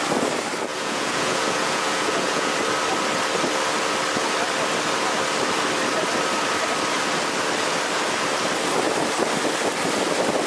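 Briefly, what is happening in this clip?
Steady rush of water and wind from a river longboat under way, with the boat's motor running underneath as a faint steady hum that comes and goes.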